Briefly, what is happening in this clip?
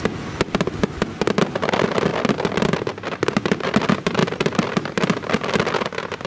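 Fireworks display: a rapid, dense string of bangs and crackles from many shells bursting in quick succession.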